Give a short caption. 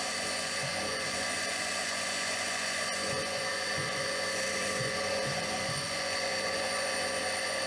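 Metal lathe running under power while turning a steel shaft held in its chuck: a loud, steady machine whine made of several held pitches.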